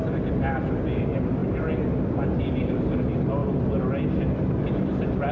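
A steady engine drone with a constant low hum runs under indistinct, off-microphone speech.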